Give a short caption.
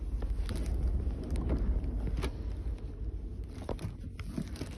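A woven plastic shopping bag rustling and crinkling as it rubs against the phone's microphone.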